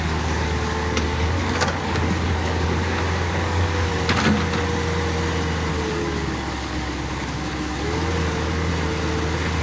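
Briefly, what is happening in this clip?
Diesel engines of Caterpillar crawler excavators working while loading dump trucks: a steady engine drone whose pitch rises and falls as the hydraulics take load.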